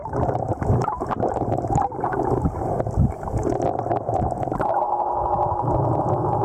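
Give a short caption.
Underwater sound picked up by a camera while snorkeling: muffled gurgling and bubbling water with a low rumble and scattered small clicks.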